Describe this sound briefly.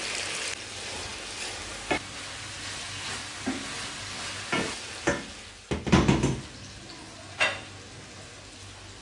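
Food frying in hot oil in a pan.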